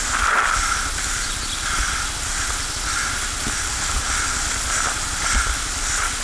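Inline skates rolling on a damp asphalt road, with a rhythmic swish at each stroke, roughly one and a half a second, over a steady hiss and low rumble of wind and movement on the action cam.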